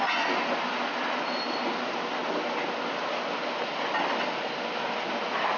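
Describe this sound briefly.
Freight cars of a slow-moving freight train rolling, a steady rumble of wheels on rail with several sharp metallic clanks.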